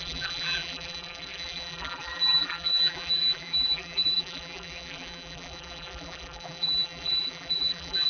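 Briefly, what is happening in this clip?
Birds chirping and calling over faint outdoor background noise.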